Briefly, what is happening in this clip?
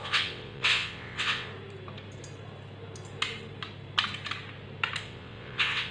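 Sliced almonds dropped by hand onto a metal baking tray, landing in light, irregular clicks and taps that come in small clusters with short pauses between.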